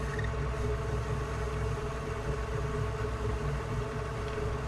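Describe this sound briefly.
Well-worn metal lathe running steadily under power feed while a high-speed steel tool takes a light cut. Its motor and gearing give a steady hum with a few steady tones.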